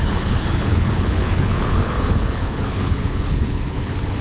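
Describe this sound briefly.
Motorcycle engine running on the move in traffic, with steady wind noise rushing over the microphone.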